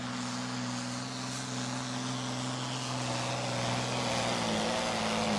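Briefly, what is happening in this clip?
Turbocharged diesel engine of a Super Sport class pulling tractor running under full load as it drags the brake sled down the track.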